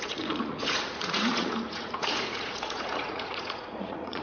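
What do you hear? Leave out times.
Thick dark red liquid glugging out of a plastic jug and splashing into a plastic bucket in irregular gushes.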